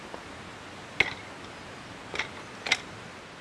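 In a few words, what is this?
clicks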